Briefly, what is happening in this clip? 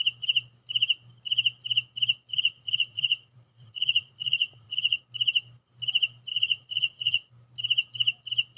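Crickets chirping steadily.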